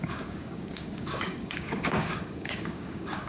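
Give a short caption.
Soft clicks and scrapes of nail-stamping tools being handled.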